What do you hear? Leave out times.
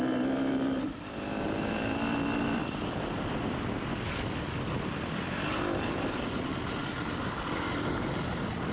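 Enduro dirt bike engine being ridden hard, its revs rising and falling constantly, heard close up from the rider's helmet camera.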